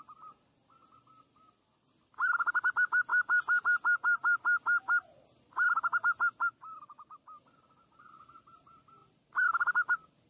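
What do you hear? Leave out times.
Zebra doves (perkutut) cooing.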